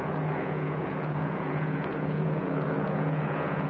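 Four-engine propeller airliner's piston engines droning steadily in flight, with a low hum that pulses.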